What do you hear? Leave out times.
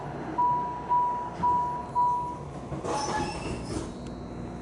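MARTA rail car door-closing warning.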